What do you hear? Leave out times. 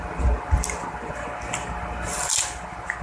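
A bite into a crisp green mango slice.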